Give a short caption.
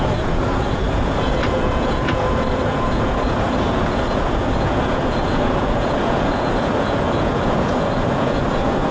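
Steady road and traffic noise heard from inside a moving car's cabin.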